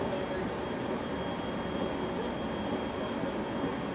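Running noise of a JR 373 series electric train heard from inside the passenger car: a steady rumble and hiss of wheels, motors and air, with a thin steady high tone over it.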